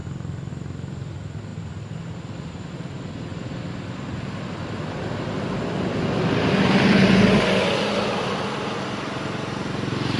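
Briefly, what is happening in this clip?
Motor vehicles passing on a nearby road.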